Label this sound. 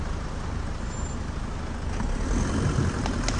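wind noise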